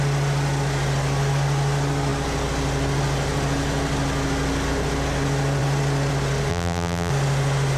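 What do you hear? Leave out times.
Toro Z-Master 4000 zero-turn mower engine running steadily at mowing speed with the cutting deck engaged, mowing grass.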